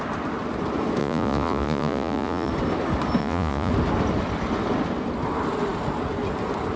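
Steady rumble and clatter of a 7.5-inch gauge miniature ride-on train's wheels rolling over the rails, with scattered sharp clicks, heard riding on one of its cars.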